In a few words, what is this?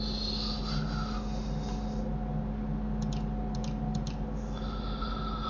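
mouse click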